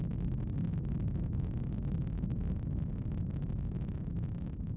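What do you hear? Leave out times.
Rocket engines at liftoff.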